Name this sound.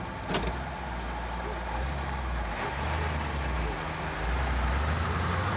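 truck engine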